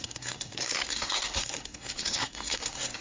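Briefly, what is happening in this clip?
A Panini Absolute Football blaster box being torn open and its foil-wrapped card packs handled and ripped open.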